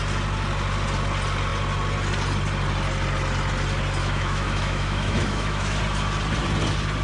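Tractor engine running steadily as the tractor drives along, with a constant low drone and rattle.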